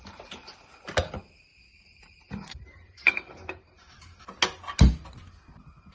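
Scattered clinks and knocks of metal kitchenware: a steel ladle stirring thick batter in a steel bowl, then an unniappam pan handled on a gas stove, with a heavier low knock about four and a half seconds in.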